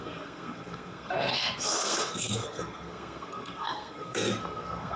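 A few short, breathy bursts of air from a person eating spicy instant noodles, like a cough or sharp sniffs, about a second in. Near the end comes a single sharp clink of a steel utensil against the steel bowl.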